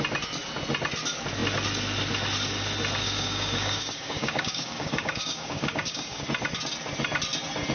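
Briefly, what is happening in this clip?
Automatic screw packing machine running: a continuous metallic clatter of screws rattling in the vibratory bowl feeder and feed track.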